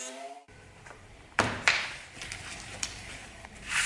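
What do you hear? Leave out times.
Small electric rotary tool with a thin cut-off disc whining as it cuts a brass fitting, its pitch sagging a little.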